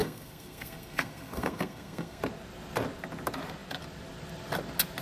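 Scattered plastic clicks and knocks as a trim panel tool pries a wiring-harness push pin out of the plastic bumper fascia, over a steady low hum.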